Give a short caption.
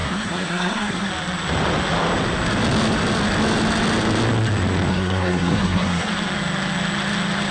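Walkera QR X350 quadcopter's brushless motors and propellers whining, heard close up from the onboard camera.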